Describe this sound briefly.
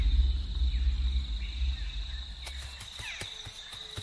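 Forest ambience: an insect trilling steadily at one high pitch, with a few faint bird chirps and some light ticks.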